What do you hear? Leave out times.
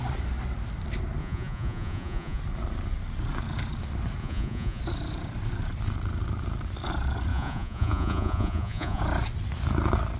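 A kitten purring steadily, close up against the microphone.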